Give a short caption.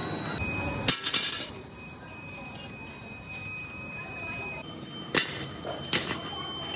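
Metal hub plate castings clinking and clanking as they are handled and dropped onto a scrap heap.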